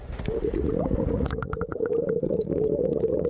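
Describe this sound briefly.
Aquarium equipment running: water bubbling and gurgling over a steady pump hum.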